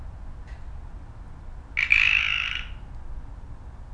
Soundscapes > Nature
Pacific Chorus Frog Call
The call of a Pacific Tree Frog aka Pacific Chorus Frog, in my backyard in Olympia, WA. Background sounds include a different frog, chimes, birds, and other neighborhood sounds. Recorded with Zoom F3 and SO.1 omni mics.